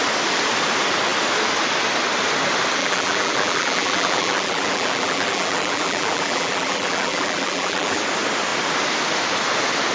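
Whitewater river rapids rushing steadily, a dense, unbroken noise of churning water.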